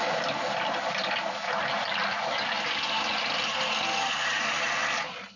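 Boat bilge pump running and pumping out water that a leak in the hull is letting into the bilge. The sound is steady and cuts off abruptly about five seconds in.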